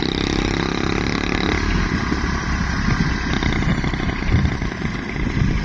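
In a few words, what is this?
truck engine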